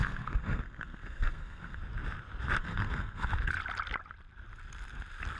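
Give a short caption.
Sea water sloshing and splashing around a waterproof action camera at the surface, muffled by its housing.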